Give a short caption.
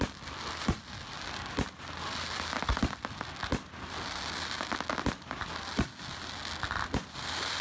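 Fireworks and firecrackers going off: an irregular string of many sharp bangs and pops, some in quick clusters, over a steady crackling hiss.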